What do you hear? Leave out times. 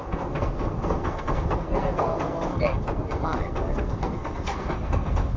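Steel roller coaster train climbing its chain lift hill: a steady low rumble of the chain with rapid, even clicking of the anti-rollback ratchets.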